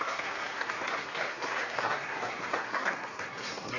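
Audience applauding with many quick hand claps, thinning out near the end.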